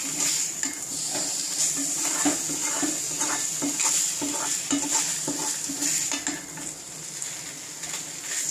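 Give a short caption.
Metal spatula scraping and turning drumstick masala around a kadai, with irregular knocks and scrapes against the pan over a steady, high sizzle: the masala being dry-roasted on a low flame.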